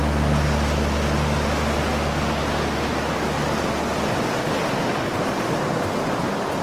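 Shallow surf washing and foaming in a steady, loud rush of water, with a low steady drone underneath that stops about four seconds in.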